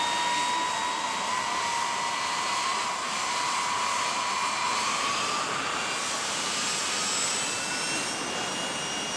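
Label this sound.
jet engine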